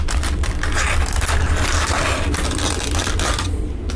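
Plastic and cardboard packaging of a model airplane being handled: a run of irregular light clicks, rustles and scrapes over a steady low hum.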